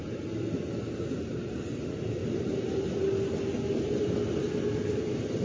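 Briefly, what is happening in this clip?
Electric commuter train passing close by: a steady rumble of wheels on the rails.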